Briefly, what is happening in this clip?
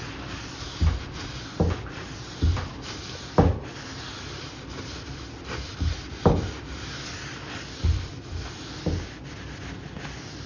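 Paper towel wiping stain back off a wooden shelf board in repeated rubbing strokes.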